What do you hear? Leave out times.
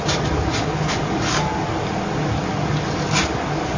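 Small kitchen knife scraping and cutting the peel of a raw green banana: a few short, scratchy strokes spread apart.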